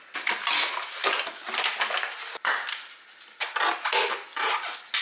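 Irregular clattering, knocking and scraping of plastic and metal parts being handled and pulled off a dirt bike, as the side panel and seat come off the Honda CRF450R.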